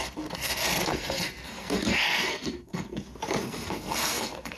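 Cardboard packaging scraping and rustling as a toy truck is slid out of its box, with irregular small knocks and a louder scrape about two seconds in.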